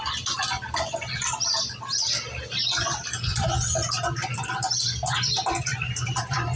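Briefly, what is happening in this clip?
Small tin bucket on a miniature wishing-well fountain pouring a thin stream of water into its basin: a steady, faint trickle and patter of drips.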